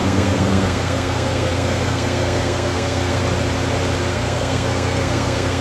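Steady machine hum with an even hiss, like a fan or air-conditioning unit running, with a slightly higher tone joining in for about a second near the start.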